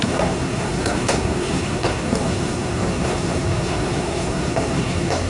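A handful of irregular sharp clicks from a screwdriver working small screws that fix an electric kettle's male holder (power connector) into its plastic base, over a steady low hum.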